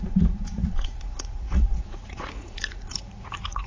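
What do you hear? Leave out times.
Close-miked chewing gum: wet mouth clicks and smacks scattered throughout.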